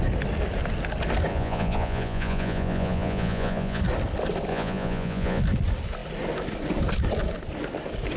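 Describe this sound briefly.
Cyclocross bike ridden fast over bumpy grass: steady tyre rumble and wind on the microphone.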